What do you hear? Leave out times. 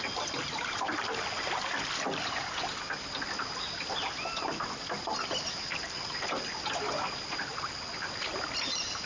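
Paddle strokes through river water: repeated dips, splashes and drips, more frequent in the first part, with birds calling quietly now and then and a steady high-pitched tone.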